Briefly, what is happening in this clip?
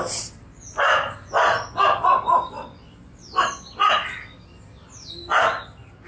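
Short, loud animal calls repeated in quick bursts, several close together.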